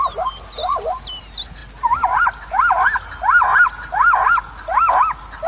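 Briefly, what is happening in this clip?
Zebra calling: bouts of repeated short barking yelps, each rising and falling in pitch.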